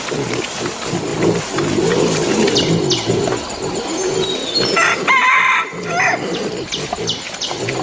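Wild boar sow and piglets grunting steadily as they feed, with a rooster crowing once, about five seconds in, for a little over a second.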